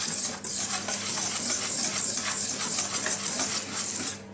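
Dry flour, caster sugar and cocoa powder being whisked by hand in a stainless steel bowl: fast, continuous scraping and rustling, with the utensil ticking against the metal. It pauses very briefly about half a second in and again just before the end, over a steady low hum.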